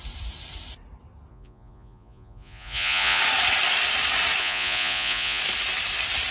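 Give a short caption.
Beef steaks searing in hot fat in a cast-iron skillet over charcoal.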